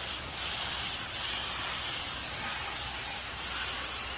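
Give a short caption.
Steady hiss of a garden hose's water jet spraying onto the fins of a Carrier outdoor air-conditioner condenser coil, rinsing out the foamed coil cleaner and dirt.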